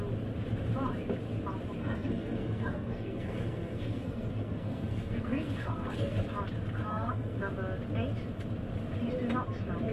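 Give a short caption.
Running noise of an E257 series limited express train heard from inside the passenger car: a steady low rumble of the train moving along the track. People's voices can be heard over it.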